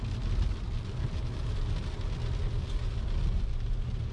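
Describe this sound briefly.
Cabin noise of a Fiat car driving at speed on a wet road in rain: a steady low road and engine rumble with the hiss of tyres on wet asphalt and rain on the car.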